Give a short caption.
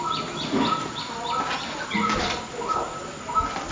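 Birds chirping.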